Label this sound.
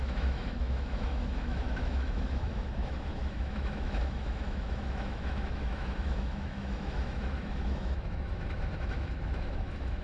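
snowmobile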